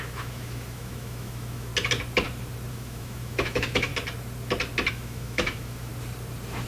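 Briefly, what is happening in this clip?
Short clicks in several quick runs as keys on a phone are pressed to dial a number.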